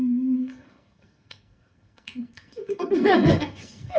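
A boy humming one steady low note that stops about a second in; after a short pause, a loud burst of a boy's vocal noise, laughing and exclaiming, about three seconds in.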